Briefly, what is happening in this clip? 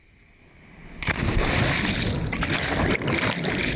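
Rush of air on a GoPro during a cliff-jump backflip.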